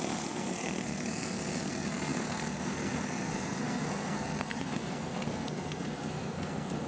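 A pack of box-stock racing go-karts running at speed, their small engines making a steady, even drone.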